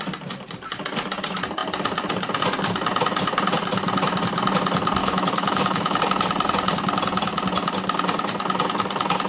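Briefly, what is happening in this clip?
Vintage foot-treadle sewing machine running at a steady pace as the needle stitches through fabric.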